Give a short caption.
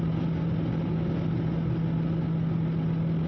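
Steady machinery drone heard inside a merchant ship: the ship's engines and machinery running without change, with a strong low hum over a constant hiss.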